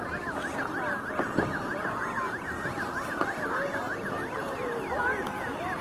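A siren in fast yelp, its pitch sweeping up and down about four times a second and slowing into longer falling sweeps near the end, over background crowd noise from the rink.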